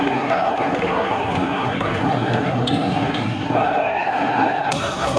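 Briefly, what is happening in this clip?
Live court sound in a big gym: a basketball bouncing on the hardwood floor in sharp repeated thuds, with short squeaks and voices echoing in the hall. The sound changes abruptly a few times where the footage is cut.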